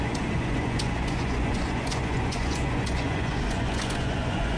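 Light, irregular clicks and taps, about a dozen, from a shih tzu pawing and tugging at a hanging green frog toy against a sliding glass door, over a steady hiss.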